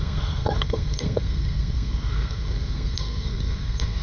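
Four sharp clicks at irregular intervals, with a few fainter ticks after the first two, over a faint steady low hum.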